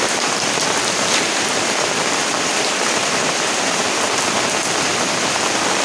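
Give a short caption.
Steady rain falling on garden plants and leaves, an even dense hiss of drops.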